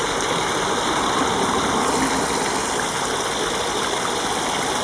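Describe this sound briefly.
Water jets spraying from a perforated bamboo pipe and splashing into a shallow spring-fed stream, a steady rushing patter.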